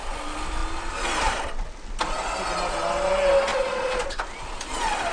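The recovery wrecker's boom winch whining under load as it lifts the front of a broken-down rock buggy, its pitch sliding slowly. It stops briefly about one and a half seconds in, then starts again.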